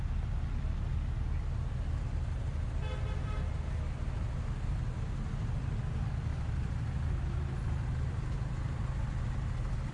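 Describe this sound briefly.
City street traffic: a steady rumble of cars and buses passing close by, with car horns tooting several times.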